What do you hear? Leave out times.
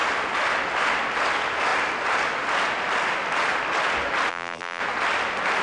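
Theatre audience clapping in unison.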